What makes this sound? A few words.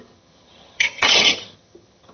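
hand saw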